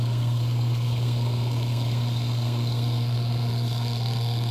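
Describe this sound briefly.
New Holland Clayson 1545 combine harvester running steadily as it harvests rice, its engine giving a loud, even drone with a strong low tone.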